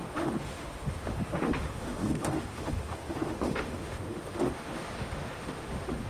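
Small waves lapping and slapping irregularly against a moored sailboat's hull, about once a second, over a low rumble of wind on the microphone.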